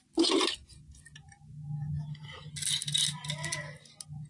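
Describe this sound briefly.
Utility knife blade slitting the clear plastic wrap on a new linear sliding bearing block, in short scratchy tearing and crinkling strokes.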